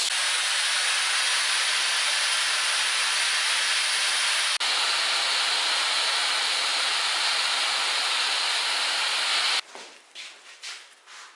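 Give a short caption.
A hand scraper scraping old finish off the wooden side of a cabinet in repeated short strokes.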